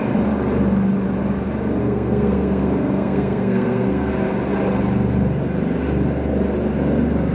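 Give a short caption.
Rescue helicopter running steadily: an even, loud drone from its turbines and rotor, with a steady low hum that neither rises nor fades.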